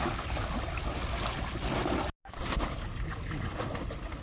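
Pond water splashing and trickling as a fishing net full of farmed fish is worked, with a few sharper splashes. The sound cuts out for a moment about halfway through.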